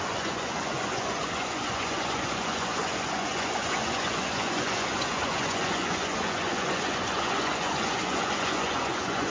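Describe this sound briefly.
Fast-flowing river water rushing steadily.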